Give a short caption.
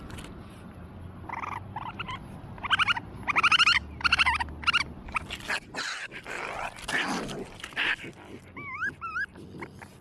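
Raccoon kit crying.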